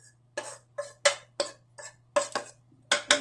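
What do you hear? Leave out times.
Spatula scraping and tapping in a frying pan, clearing out the leftover bits of cooked mushroom and carrot.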